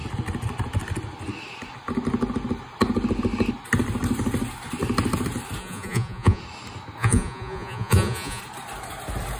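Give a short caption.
Lubed Razer Huntsman Mini optical-switch keyboard being typed on in fast bursts, with deep, muffled clacks.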